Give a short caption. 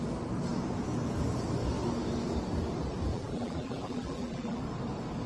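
JR West N700 series 7000 Shinkansen pulling into the platform and slowing to a stop: a steady heavy rumble of the passing train, with a whine that falls slowly in pitch as it decelerates.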